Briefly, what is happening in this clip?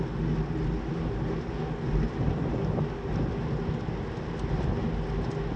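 Wind rushing over the microphone of a bicycle-mounted camera riding in a racing peloton at speed, with steady tyre and road noise underneath.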